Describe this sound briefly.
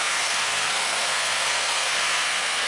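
John Deere 9410R four-wheel-drive tractor pulling a field cultivator through dry soil: the diesel runs steadily under load over a continuous hiss of tines working the ground.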